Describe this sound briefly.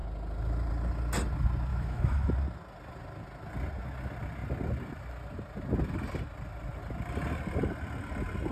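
Telehandler diesel engine running, its speed rising and falling as the hydraulic boom is raised and telescoped out.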